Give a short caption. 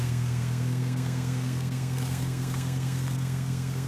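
Massey Ferguson tractor engine running steadily under load while skidding a bundle of ash logs, its note holding at an even pitch.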